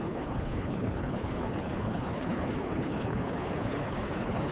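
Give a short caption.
Wind rumbling on the microphone over the steady wash of surf.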